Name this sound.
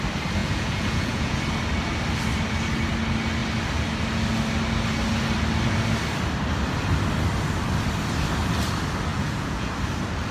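traffic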